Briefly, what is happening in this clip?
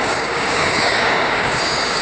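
A New York City Subway R179 train running past the platform as it enters the station: a steady rumble of wheels on rail with high squealing tones that slide slowly down in pitch several times.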